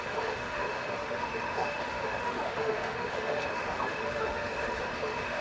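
Fluidmaster 400A toilet fill valve refilling the tank with a steady hiss of running water and a faint high whistle. It is running on without shutting off, a sign the valve needs replacing.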